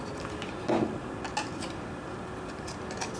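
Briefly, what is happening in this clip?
Cardstock album pages handled and straightened by hand on a tabletop: scattered light taps, clicks and paper rustles.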